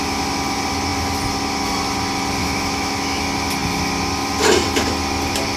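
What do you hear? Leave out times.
Pork pieces deep-frying in a wok of bubbling oil, under a steady mechanical hum with several held tones.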